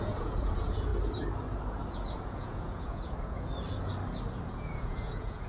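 Many caged songbirds chirping, with short high calls scattered throughout, over a steady low rumble.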